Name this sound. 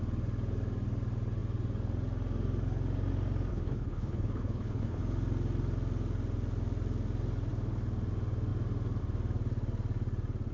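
engine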